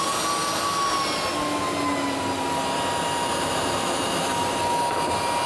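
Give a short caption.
Table-mounted router with a Harbor Freight Warrior quarter-inch-shank 45-degree chamfer bit spinning up to a steady high whine.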